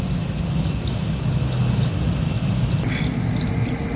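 Water pouring in a steady stream from a hole low in a plastic bucket and splashing onto stone, as a fish pond is drained for a water change.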